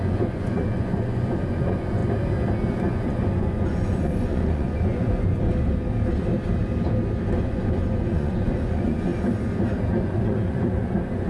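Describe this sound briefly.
Tatra T6A5 tram running along street track, heard from on board: a steady rumble and rattle of wheels on rails, with a faint motor whine that slowly shifts in pitch.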